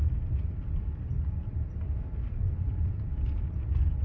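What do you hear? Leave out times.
Cabin noise of a Boeing 787-8 taxiing, heard from a seat over the wing: a steady, heavy low rumble from the engines and the wheels rolling on the taxiway, with a faint steady whine and occasional light rattles.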